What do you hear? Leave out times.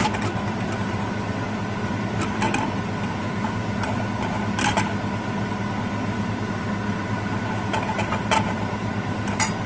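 A metal spoon scraping and clinking against a stainless steel pan of charred chocolate a few times.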